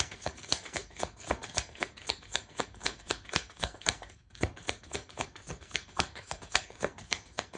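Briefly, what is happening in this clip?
A deck of tarot cards being shuffled by hand.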